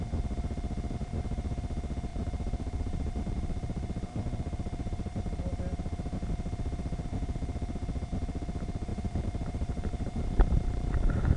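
Shopping cart being pushed along a supermarket aisle: a steady low rumble from its rolling wheels under a faint steady hum, with clicking and rattling near the end.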